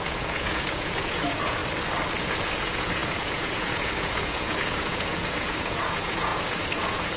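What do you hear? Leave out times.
Bamboo shoots and fried fish simmering in broth in an aluminium wok.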